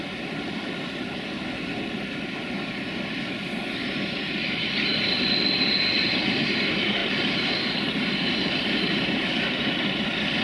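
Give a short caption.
Romanian 060-DA (LDE2100) diesel-electric locomotive running as it approaches.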